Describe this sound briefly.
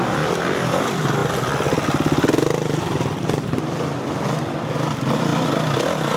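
Enduro motorcycle engines revving up and down as the bikes ride a forest trail.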